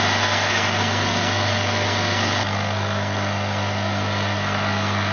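Hot air rework station blowing steadily onto a circuit-board chip to reflow its solder: a steady hiss over a low hum. About two and a half seconds in, the hiss eases and the hum changes pitch slightly.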